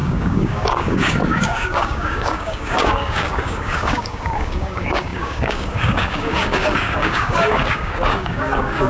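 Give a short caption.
Outdoor street sound on a walk along a dirt road: footsteps crunching on the ground.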